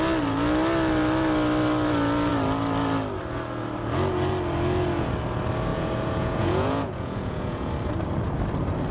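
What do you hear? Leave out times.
Onboard sound of a 410 sprint car's V8 engine at racing speed on a dirt track.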